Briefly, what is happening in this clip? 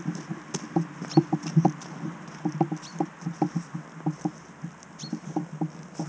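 Footsteps and rustling through grass and dry leaf litter as a player moves, with irregular small knocks and clicks.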